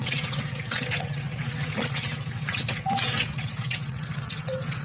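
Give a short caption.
Shallow water splashing in many quick, irregular bursts as a hand scoops through a crowded tub of live climbing perch (Vietnam koi) fingerlings and the fish flap and wriggle. A steady low hum runs underneath.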